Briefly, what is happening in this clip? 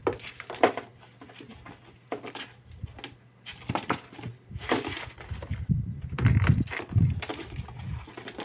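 A kitten batting and pouncing on a small plastic toy ball in a cardboard box. Irregular knocks and scrabbling of ball and paws on the cardboard.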